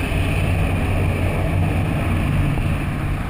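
Steady rush of wind and water aboard a Prindle 16 sailing catamaran under sail, with a low steady hum underneath.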